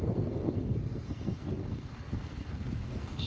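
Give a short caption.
Riding in an open-sided auto-rickshaw: its small engine runs steadily under a heavy rumble of road and wind noise.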